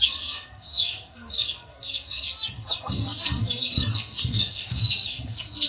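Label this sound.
birds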